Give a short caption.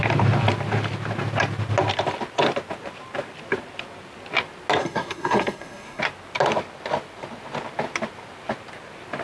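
Steel lug nuts clicking and clinking against the wheel studs and alloy rim as they are spun on by hand, a scattered run of small sharp clicks.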